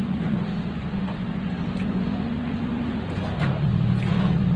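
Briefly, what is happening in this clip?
A low engine drone runs throughout.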